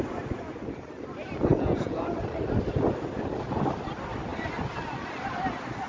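Wind noise on the phone's microphone, coming in irregular gusts, over the wash of breaking sea surf, with faint voices of people on the beach.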